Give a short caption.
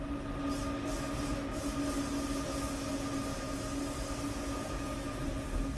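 Electric train running steadily, heard from the cab: a constant hum of a few held tones over a low rumble of the wheels.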